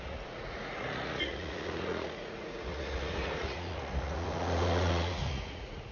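Street traffic: a city bus and a scooter passing close, their engines' low drone swelling to its loudest about four to five seconds in and then fading away.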